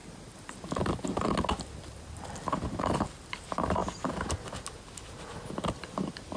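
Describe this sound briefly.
Miniature schnauzer gnawing a white chew stick held in its front paws.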